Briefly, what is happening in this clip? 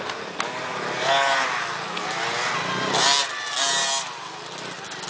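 Motocross dirt bike engines revving up and dropping off as riders race over the jumps, with people's voices over them.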